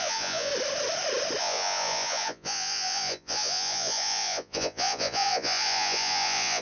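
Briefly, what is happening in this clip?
Right-angle die grinder with a sanding disc grinding surface rust off the steel hub face of a rear axle shaft. It runs loud and steady, its pitch wavering as it is pressed on, and it cuts out briefly several times.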